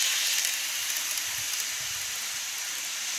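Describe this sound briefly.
TOMIX N-gauge model trains running on plastic track, a steady rolling hiss and whir.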